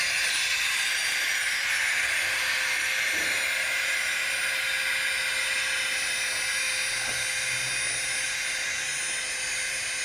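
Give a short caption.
Small battery-powered mini air pump running steadily as it inflates a sleeping mat.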